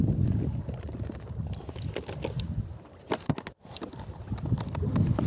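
Wind buffeting the microphone in a loud, swelling low rumble, with a few sharp clicks and knocks from the plastic cooler box being handled about two to three and a half seconds in. The sound drops out for a moment about four seconds in.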